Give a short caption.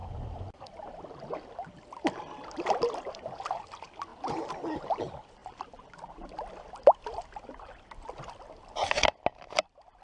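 Canoe paddling: paddles dipping and pulling through lake water, with water swishing along the hull and scattered sharp knocks against the canoe.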